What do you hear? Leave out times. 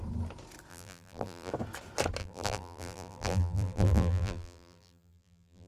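Hands scooping moist potting soil, dropping it into a small plastic pot and pressing it down around a cutting.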